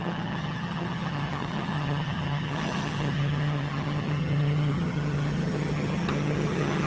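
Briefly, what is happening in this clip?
East Midlands Railway Class 222 Meridian diesel multiple unit pulling away and running past close by, its diesel engines rising in pitch as they work harder.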